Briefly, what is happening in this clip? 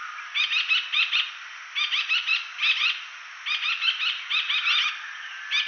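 Layard's parakeets calling: short bursts of rapid, shrill chattering notes, repeated again and again.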